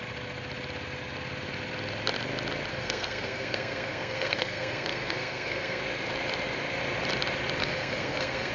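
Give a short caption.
Buell 1125R V-twin motorcycle running at town speed, heard through a bike-mounted camera together with wind and road noise.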